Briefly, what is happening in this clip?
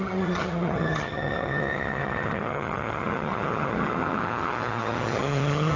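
Audi Sport Quattro S1's turbocharged five-cylinder rally engine revving hard through the gears, the note rising in repeated sweeps and dropping back at each shift or lift between bends.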